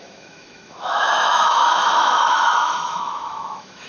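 A woman's long, slow out-breath through a narrowed throat: a steady throaty hiss that starts about a second in and lasts nearly three seconds, fading near the end. It is the drawn-out exhale of a calming breathing exercise, the out-breath made longer than the in-breath.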